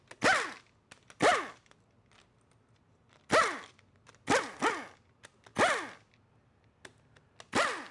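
Impact wrench fired in seven short bursts, each ending in a falling whine, backing out the valve body bolts of a TH400 automatic transmission.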